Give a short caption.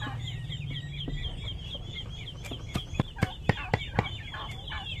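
A knife chopping leafy greens on a chopping block in quick repeated strokes.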